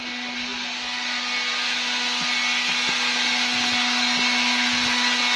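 Electric grinder running steadily with a constant hum, growing gradually louder.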